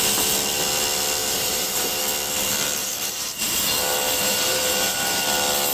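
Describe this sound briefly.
Band saws cutting wood. First a large log band saw rips through a log with a loud, dense rasp.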